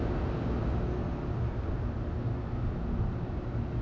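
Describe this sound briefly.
Large Engineered Air make-up air unit running under load, its compressors and condenser fans making a steady drone with a low hum.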